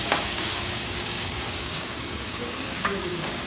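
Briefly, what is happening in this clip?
Ground beef and onions sizzling as they brown in a skillet, a steady frying hiss that grows slightly fainter.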